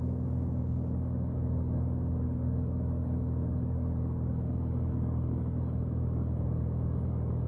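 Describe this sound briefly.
Cessna 180's six-cylinder Continental O-470 engine and propeller droning steadily in flight, heard from inside the cockpit.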